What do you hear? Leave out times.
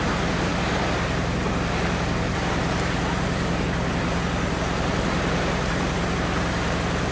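A boat's engine running steadily at cruising speed, a constant low hum, with water rushing past the hull and wind on the microphone.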